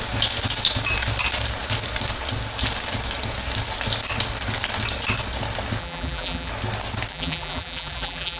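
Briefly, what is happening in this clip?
Breadcrumb-coated paneer sticks deep-frying in hot oil in a kadhai: a steady sizzle full of small crackles.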